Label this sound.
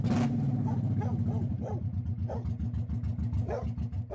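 motorcycle engine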